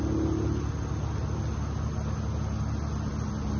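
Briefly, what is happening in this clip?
Steady, high-pitched chorus of insects such as crickets, unbroken throughout, over a low steady hum.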